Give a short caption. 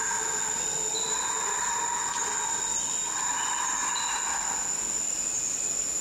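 Tropical forest ambience: insects keep up a steady high-pitched drone throughout.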